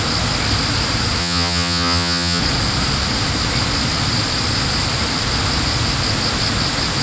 茅埔坑溪生態公園, 桃米巷, Nantou County - Early morning
Early morning, Bird calls, Insects called, The sound of water streams